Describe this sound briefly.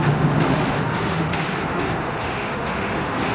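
Aerosol spray-paint can hissing in a series of short bursts as black outline is sprayed onto a concrete wall. A low steady rumble runs underneath.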